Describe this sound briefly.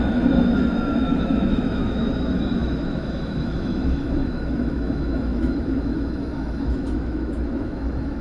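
Vario LF2+ low-floor tram pulling away and running on the track.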